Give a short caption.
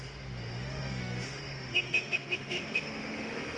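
Truck diesel engines pulling up a hill and passing close by.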